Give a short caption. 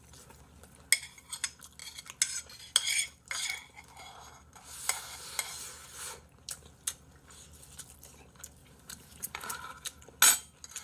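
Chopsticks and a spoon clicking and scraping against a handheld bowl and plastic food trays, with some chewing. The small clicks run on steadily, broken by a few louder knocks.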